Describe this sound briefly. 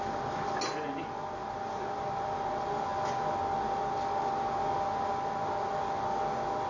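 Steady roar of a glassmaking furnace and glory-hole burner with a constant hum, and a few light clinks of a steel hand tool against a lead crystal goblet being shaped on the punty.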